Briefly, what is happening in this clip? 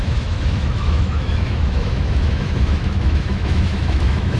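Freight train cars rolling past close by: a steady low rumble of steel wheels on rail.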